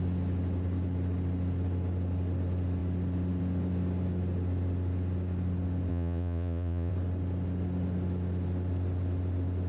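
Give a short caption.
Inside the cabin of a DHC-8 Q400 turboprop climbing just after takeoff: the six-bladed propellers and engines make a loud, steady low drone, a strong deep hum with fainter evenly spaced hums above it.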